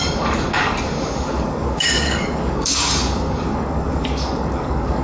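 Tableware and eating sounds: a few light clinks and taps, and a short hissing burst about three seconds in.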